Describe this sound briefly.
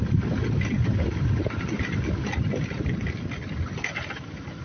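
A vehicle's engine running as it travels along, heard as a low, uneven rumble with wind rushing over the microphone.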